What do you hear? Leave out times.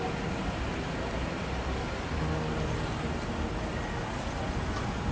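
Busy city street traffic: cars passing and idling in slow, heavy traffic, a steady dense wash of engine and road noise.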